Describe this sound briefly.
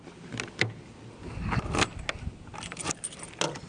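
A bunch of keys on a ring jangling and rattling, with short metallic clicks as a key works the lock of a pickup's bed storage vault.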